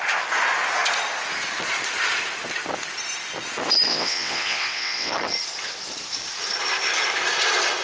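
Hurricane-force wind gusting hard across a phone microphone, with a few sharp knocks and a thin, high whine that comes in about halfway through and runs nearly to the end.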